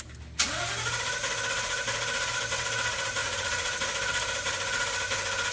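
A Ford 6.8-litre V10 cranks on its starter in clear-flood mode, with the fuel cut so it does not fire. The cranking starts suddenly about half a second in and stops near the end. It is a dead skip, which the mechanic takes for one cylinder lacking compression.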